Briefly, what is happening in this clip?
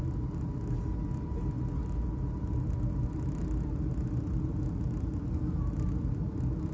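Steady low rumble of a Boeing 757-232's engines and airflow, heard inside the passenger cabin.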